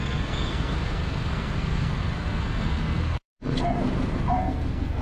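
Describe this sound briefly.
Street traffic noise.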